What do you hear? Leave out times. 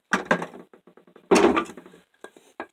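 A fixed-blade knife is batoned down through a board.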